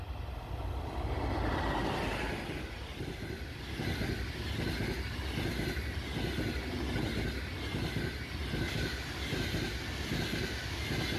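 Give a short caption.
Passenger train hauled by an EP20 electric locomotive passing at speed.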